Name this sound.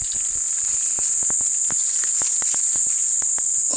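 insects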